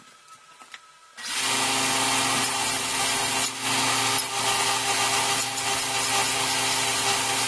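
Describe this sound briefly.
Belt grinder running with a steel tomahawk head pressed against the abrasive belt, grinding it to shape before heat treat.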